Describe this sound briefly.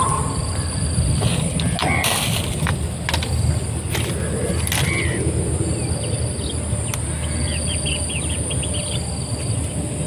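Outdoor ambience: a steady low rumble and a steady high-pitched buzz, with a few sharp clicks from fishing tackle being handled.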